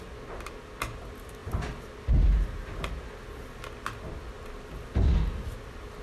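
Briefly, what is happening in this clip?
Scattered small clicks and ticks of a screwdriver working out the tiny screws that hold a laptop's logic board.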